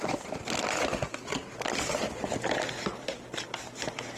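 Paper flour bag rustling and crinkling as it is handled at its open top: a dense run of crackles and small clicks.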